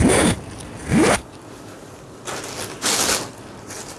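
Saree fabric rustling as it is shaken out and handled, in several short swishes: two loud ones in the first second and a half, then a fainter one and a last loud one past the three-second mark.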